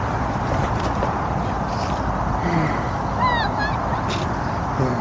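Steady wind rumbling on the microphone, with a short run of quick descending bird calls about three and a half seconds in.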